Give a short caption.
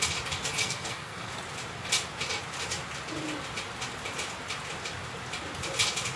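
Steady rain falling.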